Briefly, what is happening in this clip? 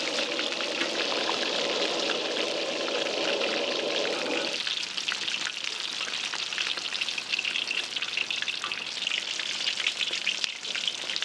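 Whole flying fish deep-frying in a wok of hot oil: steady sizzling and crackling of bubbling oil.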